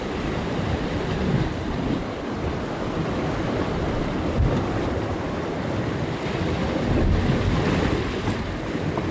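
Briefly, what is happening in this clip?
Sea surf washing and breaking over coastal rocks, with wind buffeting the microphone in uneven low gusts.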